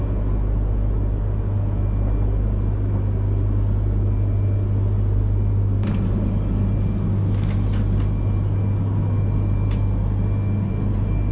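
Steady low rumble and hum of the Genbi Shinkansen car's interior, with a few faint clicks.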